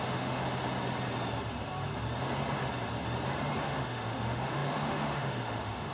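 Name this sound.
car engine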